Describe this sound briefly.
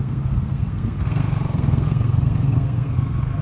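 Small motorbike engine running under way, its note rising and falling a few times.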